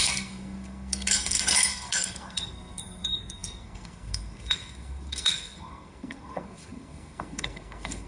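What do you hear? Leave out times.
Irregular metal clinks and short scraping flurries as a steel chisel is worked against the remains of the old centre support bearing on a Land Rover Discovery 3 propeller shaft held in a vise, with a few sharper clicks among them.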